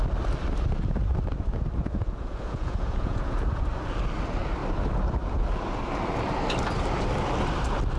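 Road and wind noise from a small Daewoo Matiz driving on a rough, potholed highway: a steady low rumble with wind noise on the microphone.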